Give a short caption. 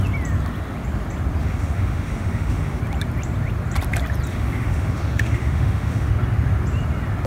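Small water sounds at a still surface: scattered drips and light plops at irregular intervals over a steady low rumble.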